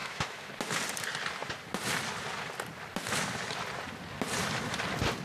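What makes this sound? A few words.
fireworks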